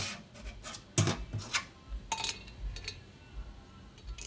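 Small steel valve parts clinking and tapping as they are handled and fitted on a Sportster ironhead cylinder head: a handful of light, separate clicks. Two of them, about halfway and near the end, carry a short high metallic ring.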